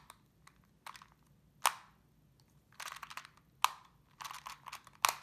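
Rubik's Clock puzzle being worked by hand: its wheels click through their positions in several short runs of rapid clicks, with a few louder single clicks, as of pins being pushed, about one and a half seconds in, around three and a half seconds in, and near the end.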